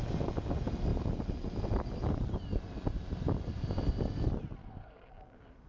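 DJI Phantom quadcopter's motors and propellers running on the ground after landing, with a thin high whine and irregular wind buffeting on the microphone, then cutting off abruptly about four and a half seconds in, leaving a low steady hiss.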